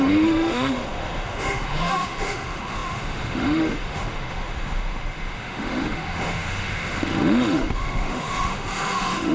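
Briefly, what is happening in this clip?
Off-road racing motorcycle engines revving up and down again and again, their pitch rising and falling repeatedly.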